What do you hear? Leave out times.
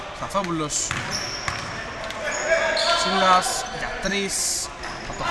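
Basketball bouncing on a hardwood gym court, with shoe squeaks and players' voices echoing in the hall.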